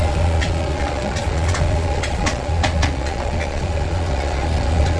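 Battered bergedil deep-frying in a wok of hot oil: a dozen or so sharp, irregular pops and crackles from the oil, over a steady low engine-like drone.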